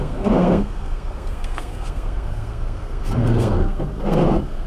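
Car windshield wipers sweeping across rain-wet glass over a steady engine hum heard from inside the cabin. There is one sweep about half a second in and a back-and-forth pair about three and a half seconds in.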